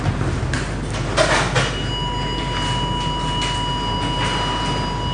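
Angiography X-ray system's exposure tone: a steady high beep that starts about one and a half seconds in and holds, sounding while the X-ray is on for a contrast run.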